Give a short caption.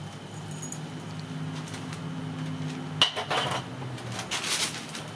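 Kittens scrambling on a wooden lattice and batting a hanging cardboard tube toy.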